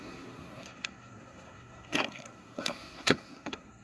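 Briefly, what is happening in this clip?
Vinyl electrical tape being pulled off its roll and wrapped around the terminals of a GFCI receptacle: a few short crackling tears and clicks.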